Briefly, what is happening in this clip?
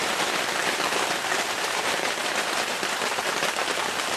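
Steady rain falling, a dense even hiss of many small drop hits that keeps up without a break.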